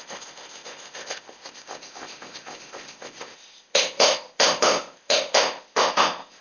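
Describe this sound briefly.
Wood chisel pushed by hand into a wooden block, paring out a hexagonal recess for a nut.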